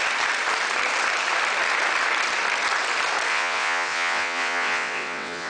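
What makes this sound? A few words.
audience applause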